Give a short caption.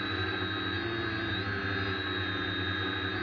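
Quadcopter's electric motors and propellers whining steadily, heard close up from the onboard camera. The pitch wavers up and down a little with throttle changes.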